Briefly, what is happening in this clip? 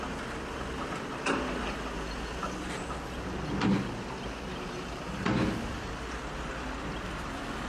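Heavy diesel dump trucks running steadily.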